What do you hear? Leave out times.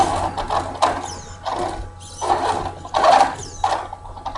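Brushless electric motor of a Traxxas Slash 4x4 VXL radio-controlled truck whining in repeated short bursts of throttle, the pitch rising with each burst, with tyres scrabbling on dirt.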